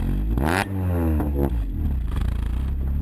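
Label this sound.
car exhaust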